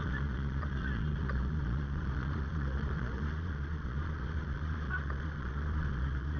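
Steady low drone of a running engine, with faint distant voices over it and an occasional light click.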